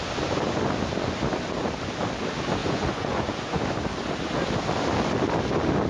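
Rough surf breaking and washing up the beach, with strong wind buffeting the microphone.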